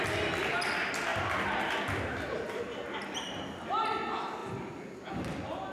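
Spectators' voices and calls echoing in a large gymnasium during a basketball free throw. A basketball bounces on the hardwood court, with a short loud call about three and a half seconds in.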